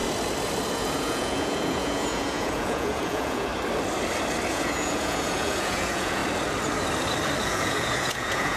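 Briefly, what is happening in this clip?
Radio-controlled model trucks running amid the steady din of a busy exhibition hall.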